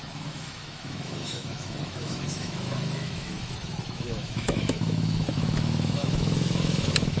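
A motor vehicle engine running close by, a low steady hum that grows louder over several seconds, with a few sharp clicks; the sound cuts off suddenly near the end.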